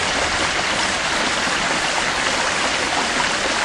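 Small rocky creek rushing steadily over stones and a little cascade.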